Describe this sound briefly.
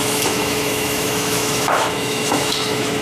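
Wooden spoon stirring chickpeas and olives through tomato sauce in a stainless steel sauté pan, with a faint sizzle of the simmering sauce. The spoon knocks lightly against the pan now and then.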